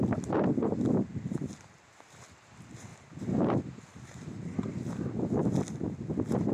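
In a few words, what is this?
sheep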